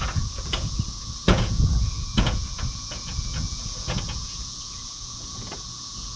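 A handful of wooden knocks and clunks, the loudest about one and a half seconds in, as someone works inside a timber-framed shed: footsteps on the plywood floor deck and a stepladder being set up. A steady insect drone carries on underneath.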